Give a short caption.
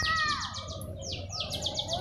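Wild birds chirping and calling in the trees: scattered short high chirps throughout.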